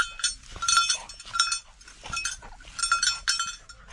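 A hunting dog's collar bell clanking irregularly, a few strikes a second, as the dog moves about.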